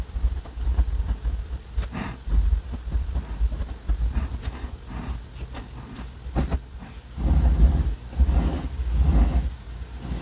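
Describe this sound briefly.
Untipped flex nib of a Noodler's Ahab fountain pen scratching across paper as it writes cursive strokes, with a few small clicks.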